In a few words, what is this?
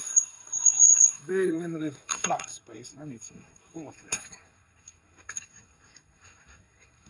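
electric drill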